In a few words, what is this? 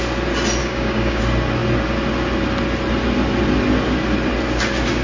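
room hum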